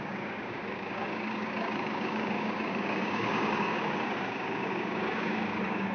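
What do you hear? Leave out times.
Green village minibus driving past close by.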